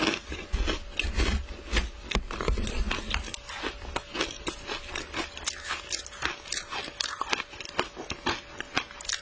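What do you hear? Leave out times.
Matcha-dusted shaved ice being bitten and chewed: a dense run of crunching and crackling from the mouth, with a faint steady hum underneath.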